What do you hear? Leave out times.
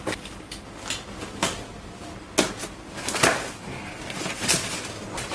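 A large cardboard box being turned over and handled.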